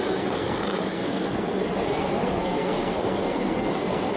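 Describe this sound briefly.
Wood fire burning.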